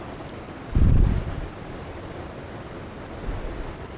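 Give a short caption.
Steady rush of water from a rocky stream's rapids. A few short low thumps break through it.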